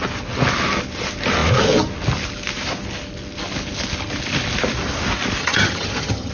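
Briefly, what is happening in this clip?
Bubble wrap and cardboard packaging rustling and crinkling as items are unwrapped, with a couple of sharp clicks.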